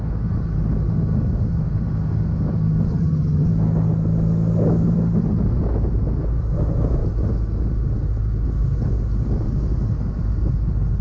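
Motorcycle engine running under way on the road, heard from a handlebar-mounted camera, with wind noise on the microphone. The steady engine tone gives way to a rougher, less even sound about five and a half seconds in.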